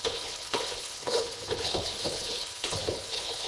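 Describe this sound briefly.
Fried rice sizzling steadily in a metal wok while a wooden spatula stirs and scrapes it, with sharp clacks of the spatula against the wok.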